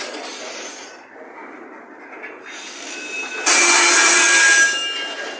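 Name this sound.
train wheels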